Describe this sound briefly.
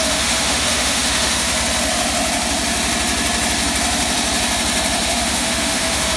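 Band sawmill running steadily: a continuous engine-driven machine hum with a fast even pulse underneath and a steady held mid-pitched tone, unchanging throughout.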